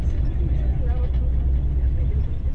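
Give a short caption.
Steady low engine and road rumble of a moving coach heard from inside its cabin, with faint indistinct voices of passengers talking.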